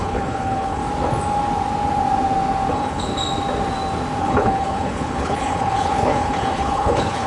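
Escalator running: a steady high whine over a continuous rumbling hiss, with a few short, faint high chirps.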